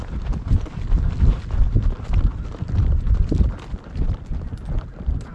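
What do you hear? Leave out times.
Hoofbeats of a ridden horse heard from the saddle, a run of irregular low thumps.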